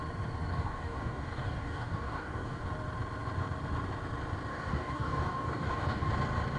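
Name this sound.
motorcycle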